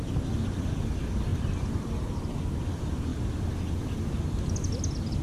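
Steady low rumble of wind buffeting the microphone, with a brief quick run of high bird chirps about four and a half seconds in.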